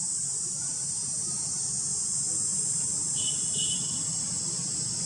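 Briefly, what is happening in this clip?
Steady, high-pitched insect chorus that runs on without a break, with a faint low rumble underneath.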